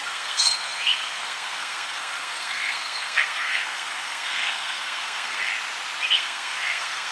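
A few faint, short bird calls over a steady outdoor hiss, two of them quick rising chirps: one about half a second in, one near the end.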